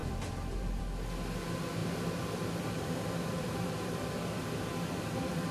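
Steady mechanical hum of a container ship's galley, the drone of ship machinery and ventilation with several constant tones. There is a short clatter right at the start, and a deep rumble drops away about one and a half seconds in.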